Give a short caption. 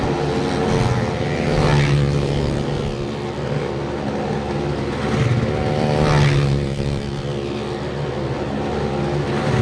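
Motor vehicle engines running and revving hard.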